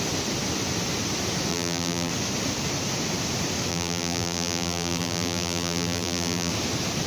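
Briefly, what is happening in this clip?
Waterfall in full flow, white water pouring over rock ledges: a steady, unbroken rush of falling and churning water.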